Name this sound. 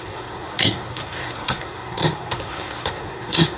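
slime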